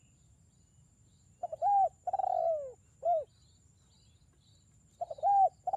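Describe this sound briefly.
Spotted dove cooing: a phrase of three or four falling coos.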